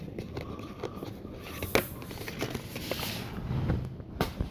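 A glued paper sheet being peeled and rustled off a metal steelbook case, with a couple of light knocks as the case is handled on the table.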